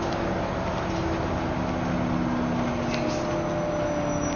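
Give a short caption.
Passenger cabin of a moving vehicle: steady rumble of the drive and road.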